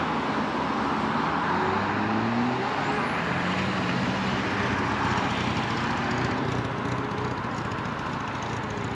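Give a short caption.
Car engines running as cars pull away one after another, their revs rising as they accelerate.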